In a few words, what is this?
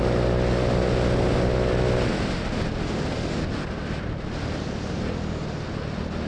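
scooter engine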